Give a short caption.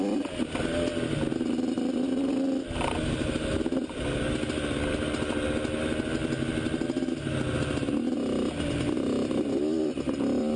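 Yamaha YZ85 two-stroke dirt bike engine heard from on board, revving up and dropping off over and over as the throttle is worked and the gears change.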